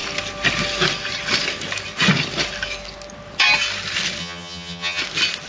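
A metal fire tool scraping and clinking against the coals and rocks of a stone campfire ring as the fire is stirred, with a sharp knock a little before three and a half seconds in.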